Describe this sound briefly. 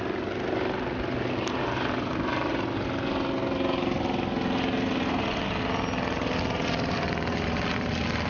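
Propeller engines of several World War One replica biplanes running overhead, overlapping and gliding up and down in pitch as the aircraft manoeuvre and pass.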